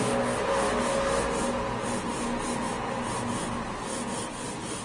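Pencil scratching across drawing paper in repeated short strokes, over a faint steady hum. A brief low thump comes at the very start.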